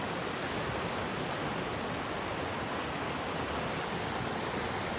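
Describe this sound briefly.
Floodwater rushing in a steady, churning roar: a normally ankle-deep stream swollen by heavy rain into a raging torrent several feet deep, pouring past trees.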